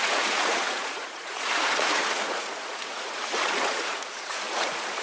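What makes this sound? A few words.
rushing noise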